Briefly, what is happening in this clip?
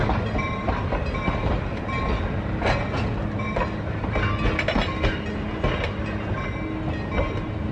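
Southern Pacific heritage passenger coaches rolling past, wheels clicking irregularly over the rails, with a steady low hum underneath.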